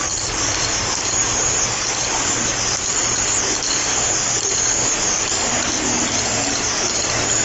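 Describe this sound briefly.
Aerosol spray-paint can hissing steadily as it sprays paint onto a rough concrete wall.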